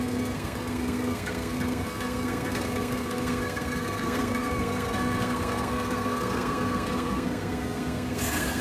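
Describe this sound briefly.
Shredded-paper baling press running: a steady machine hum with a few constant tones, one of them pulsing on and off.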